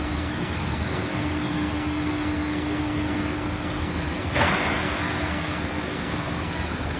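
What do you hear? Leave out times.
JWELL twin-screw PET sheet extrusion line running: a steady machine drone with a constant low hum and a thin high whine.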